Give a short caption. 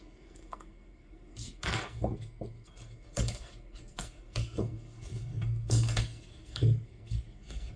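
Scattered light clicks and taps of small plastic and metal laptop parts and tools being handled during disassembly.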